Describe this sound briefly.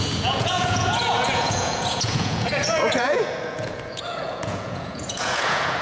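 A basketball game in a gym: a basketball bouncing on the hardwood floor in repeated thuds, with sneakers squeaking in short rising-and-falling squeals, and players' and spectators' voices echoing in the large hall.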